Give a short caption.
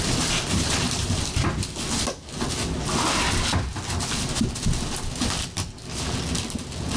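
Wicker basket creaking and crackling under a person's weight as he climbs in and settles down inside it, with rustling and scattered knocks.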